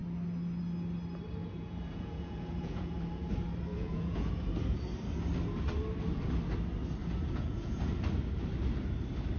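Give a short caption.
Kawasaki R211A subway train pulling out: a steady hum.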